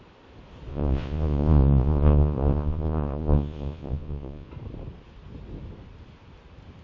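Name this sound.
wind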